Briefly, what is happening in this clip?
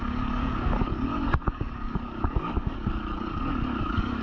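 Husqvarna FE350 single-cylinder four-stroke dirt bike engine being ridden, its revs rising and falling over and over, with frequent knocks and rattles.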